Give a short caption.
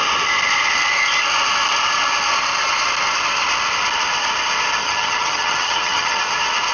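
Simulated diesel engine sound from an ESU LokSound decoder playing through the model locomotive's small 23mm speaker, mixed with the running clatter of the OO gauge model on its track.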